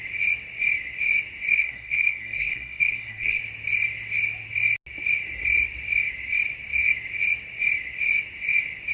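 Cricket chirping: a high, clear trill pulsing evenly about three times a second, with a brief break about halfway through.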